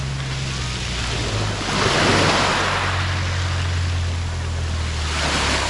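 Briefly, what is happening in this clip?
Small sea waves breaking and washing up the beach.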